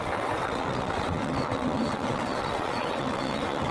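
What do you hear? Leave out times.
English Electric Class 40 diesel locomotive, with its 16-cylinder engine, approaching from afar at the head of a train of coaches: a steady rumble of engine and wheels on the rails.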